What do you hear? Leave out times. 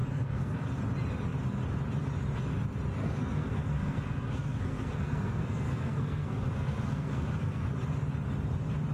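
A car driving along the road: a steady, loud, low rumble of tyre and engine noise.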